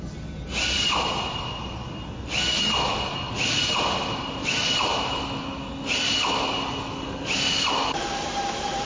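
A power tool run in six short bursts, each about half a second long with a high whine and a falling tone, spaced one to two seconds apart.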